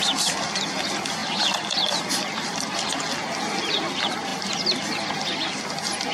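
Puppies suckling at their mother's teats: faint wet smacking clicks with small high squeaks, and a couple of louder clicks about one and a half seconds in.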